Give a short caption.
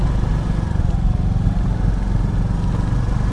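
Small motor scooter's engine running as it rides slowly, a steady low rumble with a faint whine that rises and falls in pitch.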